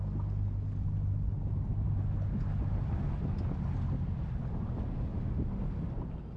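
Small motorboat under way: the engine hums steadily under wind buffeting on the microphone and the hiss of water along the hull, then eases off near the end.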